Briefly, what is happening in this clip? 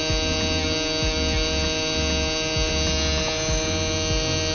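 Permanent-makeup machine pen buzzing steadily while shading the eyebrow.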